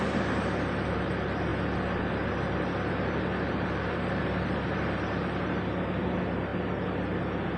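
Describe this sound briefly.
Toyota 4Runner engine idling steadily just after it has been started.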